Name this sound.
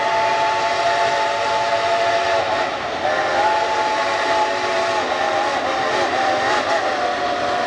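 steam locomotive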